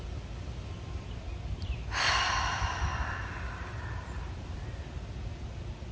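A woman's deep cleansing exhale out through the mouth, a breathy sigh that begins about two seconds in and trails off over the next two seconds. A steady low wind rumble on the microphone lies underneath.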